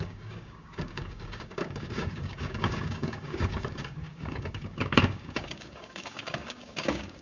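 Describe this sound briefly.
Baked sweet potato strips being picked and popped off a wire-mesh air fryer basket. There is a dense run of small clicks and rattles of the pieces and fingers against the metal mesh.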